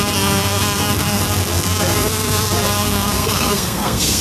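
A bee buzzing in flight: a steady hum whose pitch wavers slightly. It fades near the end, where there is a brief scratchy noise.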